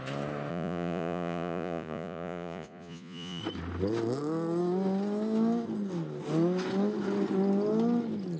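Rally car engines at full throttle. First a car passes holding steady, high revs. After a cut, another car accelerates hard from low revs, climbing through the gears with two upshifts where the revs drop and climb again.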